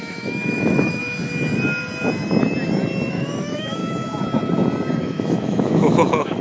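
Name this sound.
RC jet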